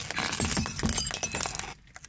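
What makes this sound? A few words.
crushing glass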